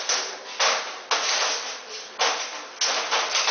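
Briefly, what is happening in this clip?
Two puppies play-fighting in a wire exercise pen: an irregular run of rough, noisy scuffles and snarls, with sharp knocks and rattles from the pen's wire.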